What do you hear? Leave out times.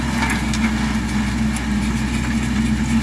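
Kioti RX7320 utility tractor's diesel engine running steadily, heard from outside the tractor, as it pulls a disc chisel plow.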